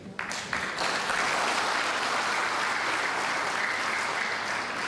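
Audience applauding: a few scattered claps about half a second in, swelling within a second into steady applause.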